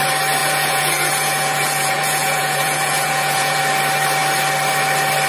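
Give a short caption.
Laser cleaning machine running while it burns carbon deposits off an engine cylinder head's valves: a steady hum with a constant high-pitched tone.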